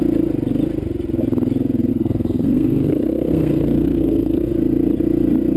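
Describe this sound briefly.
Honda dirt bike's engine running under constantly changing throttle, its pitch rising and falling as the bike works along a rough trail.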